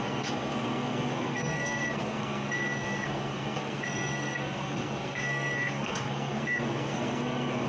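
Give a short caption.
Sharp AX-GA100 microwave oven running with a steady hum while popping a bag of popcorn.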